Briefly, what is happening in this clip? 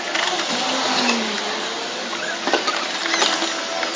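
A vehicle passing by.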